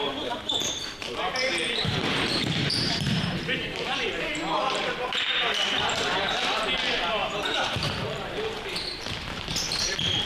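Futsal game sounds in a sports hall: the ball being kicked and thudding on the hard floor, with indistinct player calls in between.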